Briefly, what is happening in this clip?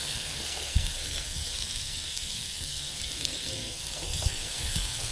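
Fajita meat sizzling steadily in a pan on a two-burner camp stove, with a few soft knocks.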